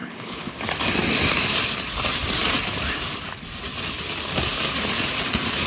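Aluminium foil cover crinkling and rustling as it is peeled back by hand, with one sharper crackle late on.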